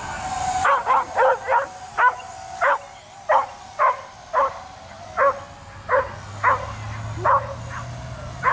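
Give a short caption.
A dog barking repeatedly at a drone flying overhead.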